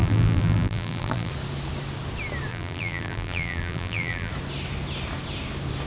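Insects trilling steadily in a high, even band, with a bird singing a series of four clear down-slurred whistles from about two seconds in, followed by three fainter ones. A low rumble cuts off abruptly about half a second in.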